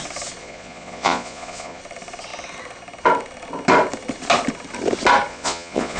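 Light plastic taps and knocks as a small child's dustpan and brush strike a toilet, emptying dust into the bowl: a single tap about a second in, then a quick string of irregular taps over the last three seconds.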